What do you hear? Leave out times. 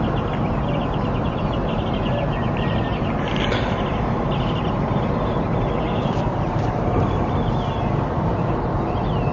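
Small birds chirping and singing at a distance over a steady outdoor background hum.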